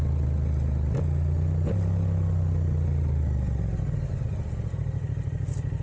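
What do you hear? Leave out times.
Yamaha MT-07's parallel-twin engine and exhaust running steadily while riding.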